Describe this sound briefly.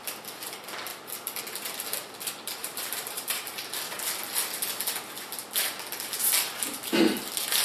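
Rapid small clicks and taps of plastic and metal computer parts being handled and fitted on a tabletop.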